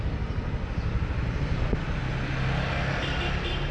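Street traffic with a vehicle engine running steadily, and a single sharp click about one and a half seconds in.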